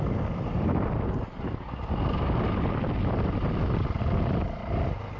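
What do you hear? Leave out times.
Yamaha dirt bike engine running under way on a dirt trail.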